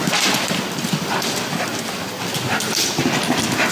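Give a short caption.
Hoofbeats of a cantering Welsh sport pony on loose indoor-arena footing: an uneven run of soft, muffled thuds with a few sharper clicks now and then.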